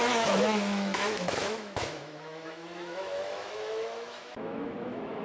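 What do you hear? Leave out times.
Race car engine revving hard as it accelerates out of a hairpin, the pitch dropping and climbing again with several quick upshifts.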